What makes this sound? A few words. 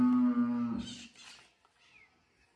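animal call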